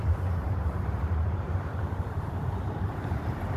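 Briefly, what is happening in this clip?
Road traffic passing.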